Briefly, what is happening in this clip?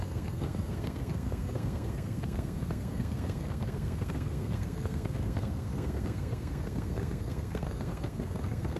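Waco UPF-7 biplane's seven-cylinder Continental W-670 radial engine running steadily in flight, heard from the open cockpit with heavy wind rush on the microphone.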